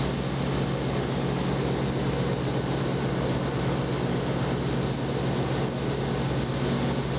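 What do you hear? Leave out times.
Light aircraft's piston engine and propeller running steadily in cruise, heard from inside the cockpit as a constant low hum over a rush of air noise.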